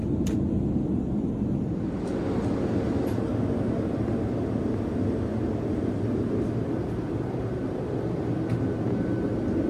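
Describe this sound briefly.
Steady low rumble of cabin noise inside a Boeing 787 airliner, with a few faint clicks.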